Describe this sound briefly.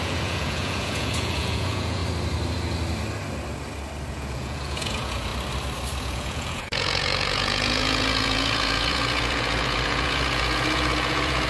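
Belarus tractor's diesel engine running hard under load, hauling a heavily loaded sugarcane trailer.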